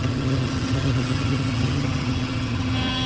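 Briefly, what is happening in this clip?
Cat 315C L excavator's diesel engine running steadily at working throttle, heard from inside the cab.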